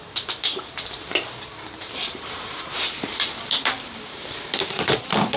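Plastic paint bottles clicking and knocking as they are handled and set down on a table: a scattering of sharp taps, with the loudest knock about five seconds in. A brief pitched sound follows near the end.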